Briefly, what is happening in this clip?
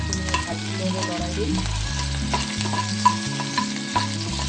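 Prawn heads sizzling in hot mustard oil in a frying pan, with a steel ladle clinking and scraping against the pan as they are stirred.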